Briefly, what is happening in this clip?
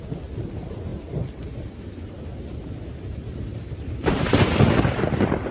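Thunderstorm: steady rain under a continuous low rumble of thunder.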